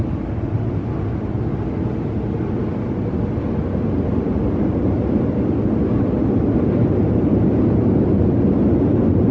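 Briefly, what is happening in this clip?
Rumble of a Nagano Electric Railway 8500 series train (ex-Tokyu 8500) approaching through the tunnel toward the underground platform.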